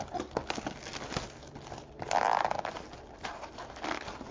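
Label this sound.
card pack wrapper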